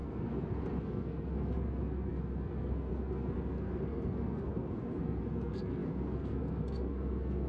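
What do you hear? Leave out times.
Steady low cabin drone inside an Airbus A319 in flight, the noise of the engines and airflow, with a few faint paper rustles and clicks as menu pages are turned.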